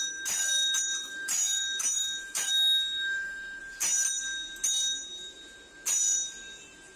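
Hanging brass temple bell rung by its rope-tied clapper: about ten strikes, seven in quick succession and then three more spaced out, each ringing on with a clear, sustained tone.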